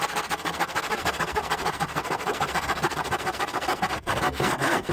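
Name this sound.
handsaw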